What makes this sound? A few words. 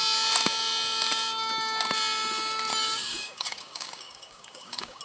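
horn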